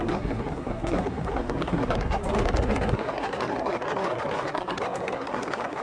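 Wind buffeting the microphone: a heavy low rumble that drops away abruptly about three seconds in, over a steady outdoor hiss.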